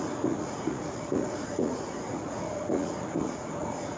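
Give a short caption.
Marker writing on a whiteboard.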